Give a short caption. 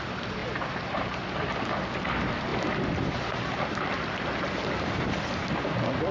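Wind blowing across the microphone on an open boat deck, over a steady wash of water, with faint voices in the background.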